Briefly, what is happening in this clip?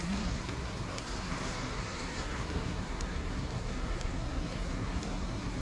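Steady street rumble with a vehicle's reversing alarm.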